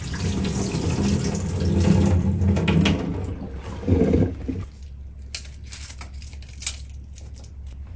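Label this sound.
knife chopping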